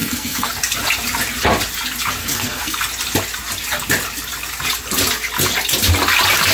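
Kitchen tap running into a sink while pots and utensils clatter, with a loud knock about a second in.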